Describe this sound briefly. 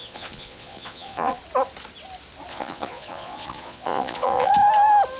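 Chickens clucking close by, a string of short and longer calls.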